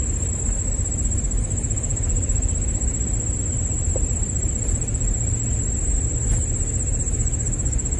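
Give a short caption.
A steady, high-pitched insect drone runs without a break over a low rumble.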